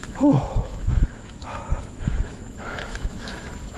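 A cyclist out of breath after a hard uphill climb: a falling "whew", then about three heavy, gasping breaths. Low knocks from the mountain bike rolling over the dirt trail come in about a second in.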